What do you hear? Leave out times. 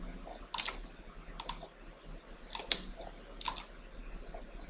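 Computer mouse clicking: about eight sharp clicks at uneven intervals, some in quick pairs.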